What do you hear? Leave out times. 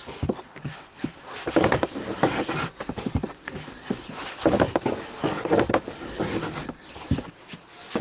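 Wooden rolling pin rolling dough out thin on a wooden board.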